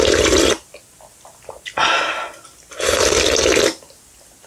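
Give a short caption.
Close-up mouth sounds of eating mul-naengmyeon.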